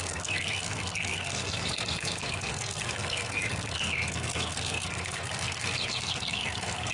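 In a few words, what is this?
sparrow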